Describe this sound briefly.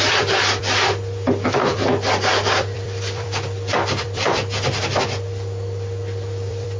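Homemade wooden table saw side-pusher jig being handled and slid about on a hard surface.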